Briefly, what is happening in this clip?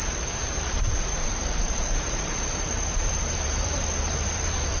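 Steady, high-pitched drone of a chorus of insects, a shrill whine held at an even level.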